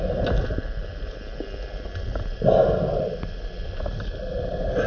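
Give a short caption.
Scuba regulator breathing underwater.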